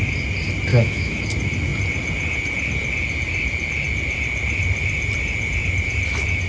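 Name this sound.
insects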